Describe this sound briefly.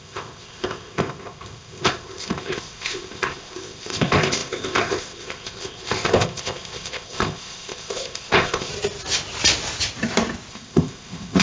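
Scattered light clicks and taps of a screwdriver and small hardware against a hollow plastic scooter trunk as screws are driven into its lid.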